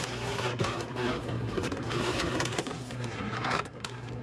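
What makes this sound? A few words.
packaging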